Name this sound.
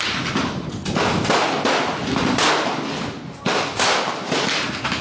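gunshot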